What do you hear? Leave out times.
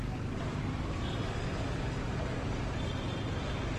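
Steady city traffic noise heard from a motorcycle moving slowly through congested traffic: a constant low rumble of engines running, with minibus taxis and motorbikes close around.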